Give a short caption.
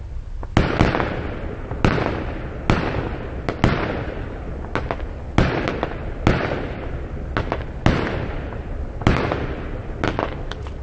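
Firework battery (cake) firing shot after shot.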